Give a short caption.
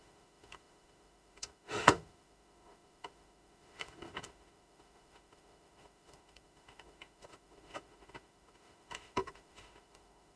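Scattered knocks, taps and clicks of hand work, irregular and sometimes sharp.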